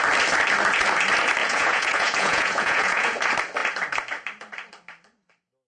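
Audience applauding, the clapping thinning out and dying away about four and a half seconds in.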